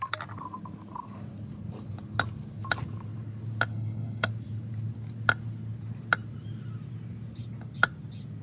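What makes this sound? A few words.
hammer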